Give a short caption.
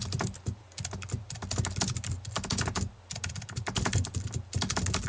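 Rapid computer-keyboard typing.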